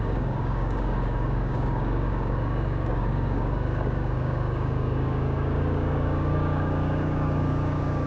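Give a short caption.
Quad bike engine running steadily as it climbs a rocky scree track.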